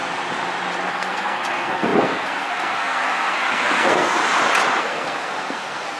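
Road traffic on a busy street: cars and trucks passing with steady tyre and engine noise, and louder swells as vehicles pass close about one and a half and three and a half seconds in.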